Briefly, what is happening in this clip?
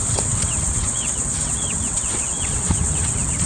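A steady, high-pitched, pulsing drone of insects.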